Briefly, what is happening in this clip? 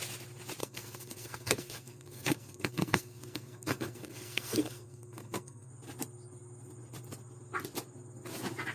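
A cardboard box and its plastic packaging being handled and opened: irregular knocks, rustles and crinkles, over a steady low hum.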